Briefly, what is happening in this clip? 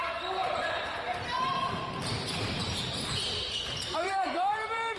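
Basketball being dribbled on a hardwood gym floor and players' sneakers squeaking as they run.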